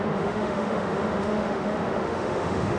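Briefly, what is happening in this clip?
A subway train stands at the platform with a steady hum from its equipment.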